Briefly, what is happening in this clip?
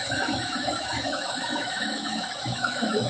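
Small garden stream running and splashing down a series of little rock cascades, a steady rush of water with irregular short gurgles over it.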